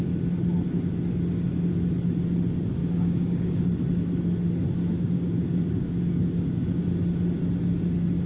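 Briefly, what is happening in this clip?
Airliner cabin noise on approach: the steady rumble of the jet engines and rushing air, with a strong low hum.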